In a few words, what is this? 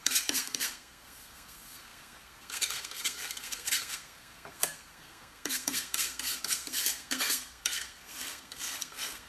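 paintbrush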